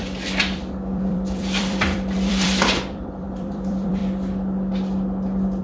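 Paper rustling as sheets and a booklet are handled and leafed through, busiest in the first half and sparser after, over a steady low hum.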